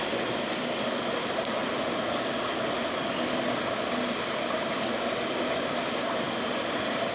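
Steady background noise from an open microphone: a constant high-pitched whine over an even hiss, with one faint click a little over a second in.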